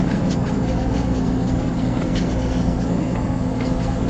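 Paintbrush scrubbing and dabbing acrylic paint onto a canvas: faint, irregular scratchy strokes over a steady low hum.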